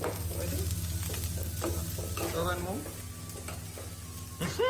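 Peanuts, lentils, onion and green chillies sizzling as they fry in oil in a non-stick pan, stirred with a spoon that clicks and scrapes against the pan a few times, over a steady low hum.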